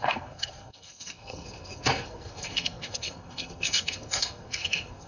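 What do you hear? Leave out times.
Metal garlic press squeezing garlic cloves: scattered short clicks and scrapes from its hinged handles and from the garlic being pushed and scraped off the press.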